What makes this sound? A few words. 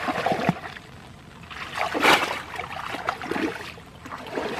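water splashing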